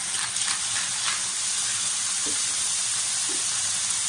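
Diced tomatoes, onion, carrot and red pepper sizzling steadily in olive oil in a frying pan, with a few light ticks in the first second or so.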